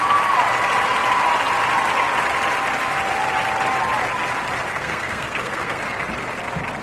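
Stadium crowd applauding and cheering, with a few long drawn-out cheers early on the clapping, all slowly dying down.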